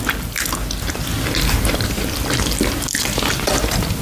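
Close-miked eating sounds: two people chewing fried plantain and soft agege bread, with scattered wet mouth smacks and clicks, a few more together about three seconds in.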